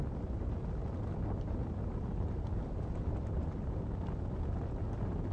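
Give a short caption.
Steady low wind noise, like a winter storm, under the faint crackle of burning wood logs.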